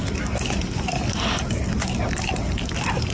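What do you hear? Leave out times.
An American Pit Bull Terrier chewing and gnawing a chunk of raw meat held out to it.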